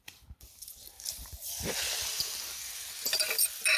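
Beaten egg mixture sizzling as it is poured into a hot pan of fried bacon, a steady hiss that begins about a second in. Near the end comes a quick run of sharp, ringing clinks.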